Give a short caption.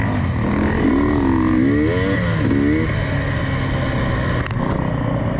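2022 GasGas EC250 two-stroke enduro engine revving up and down again and again as the bike is ridden along a dirt trail, with a few short knocks and clatter from the bike.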